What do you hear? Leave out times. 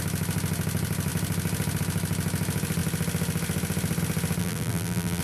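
Big-bore GY6 scooter engine, a four-stroke single with a free-flow exhaust, idling steadily; it is warm with the auto-choke off and its idle mixture near the ideal 14.7 air-fuel ratio.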